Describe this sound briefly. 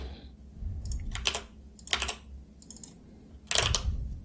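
Computer keyboard typing in short bursts of keystrokes, about six clusters with quiet pauses between them.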